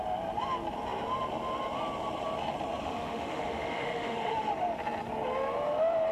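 Electric motor whine of an Element RC Sendero HD rock crawler, its pitch wandering up and down with the throttle as it crawls, over a steady rushing noise.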